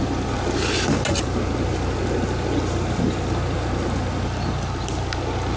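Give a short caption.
Metal shashlik skewers clinking as meat is threaded onto them.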